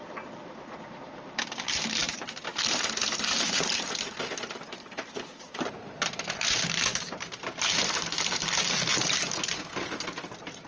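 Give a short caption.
Twin-shaft shredder chewing up a Sony PSP handheld console: the steel cutter discs turn with dense crunching and sharp cracks of plastic casing, screen and circuit board breaking apart.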